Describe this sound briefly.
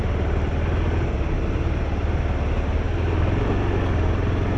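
Sport motorcycle's engine running steadily as it rides along a muddy, rutted dirt road: a continuous low rumble with a noisy haze over it.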